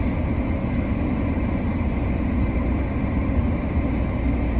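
Steady drone inside a parked car's cabin: the engine idling with the air conditioning blowing.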